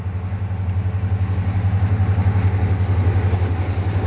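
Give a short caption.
CFR class 65 'GM' diesel-electric locomotive hauling a passenger train past.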